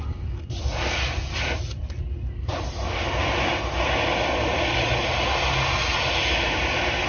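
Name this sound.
airbrush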